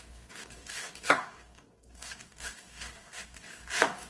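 Kitchen knife slicing a cabbage wedge into thick strips on a wooden cutting board: crisp crunching cuts through the leaves, each ending in a knock of the blade on the board. Two knocks are much louder than the rest, about a second in and near the end.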